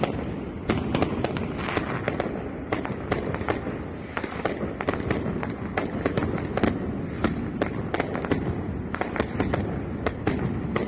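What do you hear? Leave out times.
Aerial fireworks launching and bursting overhead in a rapid, continuous crackle of shots.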